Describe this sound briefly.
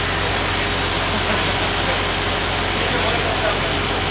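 Concrete pump truck's diesel engine running with a steady low drone.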